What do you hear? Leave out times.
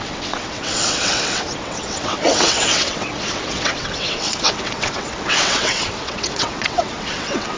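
Street dogs at play, giving several short breathy huffs, with light clicks and scuffles in between.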